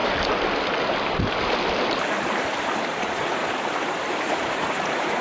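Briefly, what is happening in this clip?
Fast-flowing mountain creek rushing steadily around a fallen log.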